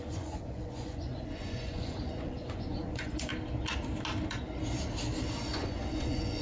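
Handling noise of a plastic LED desk lamp being lifted and a USB cable plugged into the port on its base, with a quick cluster of sharp clicks about halfway through.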